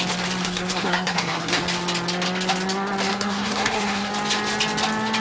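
Rally car engine heard from inside the cabin, pulling hard with its pitch climbing slowly as the car accelerates, over constant road noise and frequent clicks and rattles.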